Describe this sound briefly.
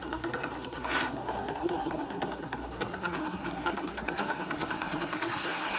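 Twist drill in a drilling machine boring into a cast iron casting: motor running with the rough noise of the bit cutting.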